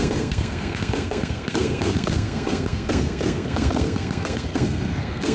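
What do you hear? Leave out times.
Fireworks barrage: a rapid, unbroken string of shell bursts and crackling reports.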